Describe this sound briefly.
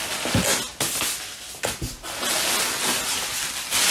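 Large paper plan sheets rustling as they are handled and lifted out of a cardboard box.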